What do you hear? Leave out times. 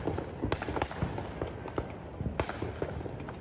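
Fireworks going off all around: a dozen or more sharp bangs and pops at uneven intervals, some near and loud, others distant, over a continuous low rumble of far-off bursts.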